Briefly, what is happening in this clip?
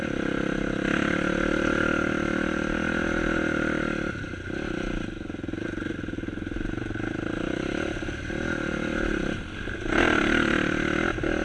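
Dirt bike engine running under way on a trail.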